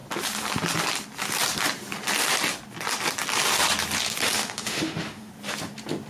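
Thin clear plastic bag crinkling and rustling in irregular bursts as a folded jersey is slid out of it, after a single knock at the very start. The crinkling dies down over the last second or two.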